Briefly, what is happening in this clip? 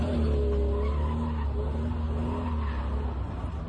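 A car's engine revving up and down while its tyres squeal as it drifts.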